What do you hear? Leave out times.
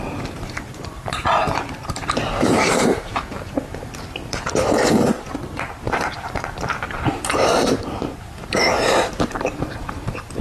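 Close-up eating of raw crab.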